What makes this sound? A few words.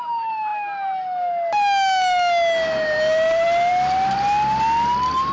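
siren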